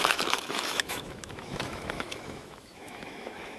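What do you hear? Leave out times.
Paper food wrapper crinkling and rustling as a bread roll is unwrapped and handled.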